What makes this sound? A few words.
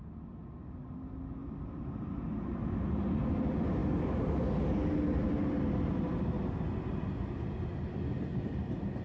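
freight train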